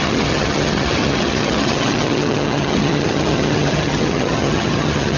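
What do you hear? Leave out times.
Rough sea surf breaking over rocks and against a seawall: a steady rushing wash that swells now and then as bigger waves break.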